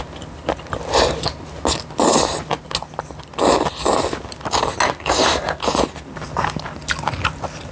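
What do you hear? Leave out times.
Close-miked eating.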